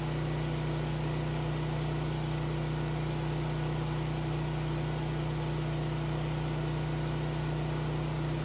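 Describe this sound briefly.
Champion 7000-watt dual-fuel portable generator running steadily under load, powering a well pump that draws about 16 amps.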